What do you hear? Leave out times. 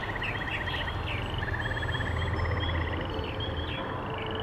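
Chorus of green water frogs calling.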